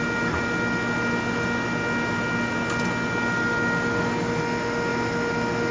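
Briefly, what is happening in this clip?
Steady electrical hum with several held tones from a home-built RepRap Mendel Prusa 3D printer.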